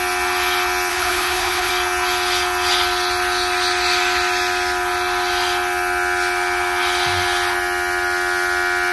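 Airbrush spraying paint with a steady hiss of air, over the hum of a small airbrush compressor running under load.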